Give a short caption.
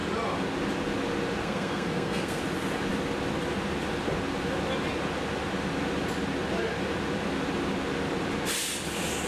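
Interior ride sound of a New Flyer XN40 Xcelsior CNG bus under way: its Cummins ISL-G inline-six natural-gas engine and ZF Ecolife transmission hum steadily.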